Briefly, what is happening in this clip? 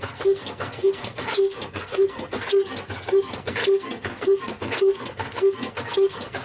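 Old slow-running single-cylinder diesel engine of the Ruston type, with heavy flywheels, running steadily.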